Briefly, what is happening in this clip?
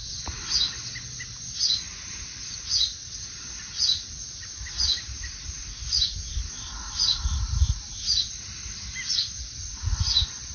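Evening outdoor chorus.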